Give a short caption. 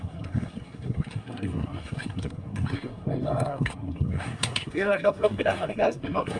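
A man's voice in short phrases over a steady low rumble of wind and sea around a small outrigger fishing boat, with scattered light knocks on the boat.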